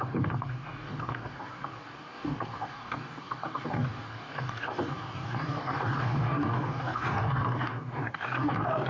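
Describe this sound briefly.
Seawater rushing and splashing around a kayak playing in waves, with repeated short splashes of paddle strokes and breaking water. The sound surges up and down throughout.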